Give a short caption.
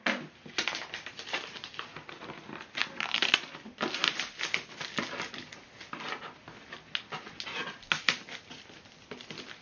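Thin plastic shrink-wrap crinkling and crackling as it is torn and peeled off a cardboard product box, in a continuous irregular run of sharp crackles.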